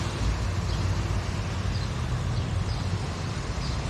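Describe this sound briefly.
City street ambience: a steady low rumble of traffic under an even wash of street noise, with a few faint high chirps.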